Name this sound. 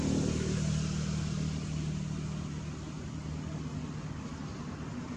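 vehicle engine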